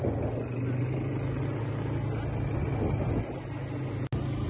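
Quad bike (ATV) engine running steadily while riding on sand, a low even hum under rushing noise. The sound cuts out for an instant about four seconds in.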